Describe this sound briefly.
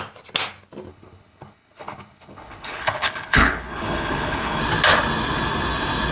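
A kitchen knife chopping a chocolate bar on a wooden cutting board.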